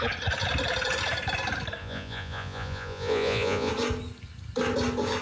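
People laughing heartily, with a couple of long, drawn-out laughing cries in the second half.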